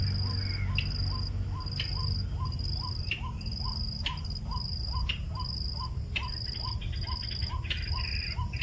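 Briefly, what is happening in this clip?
Insects chirping in a steady rhythm.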